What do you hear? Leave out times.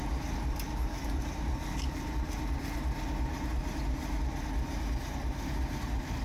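A TEP70 diesel passenger locomotive's engine runs with a heavy low rumble.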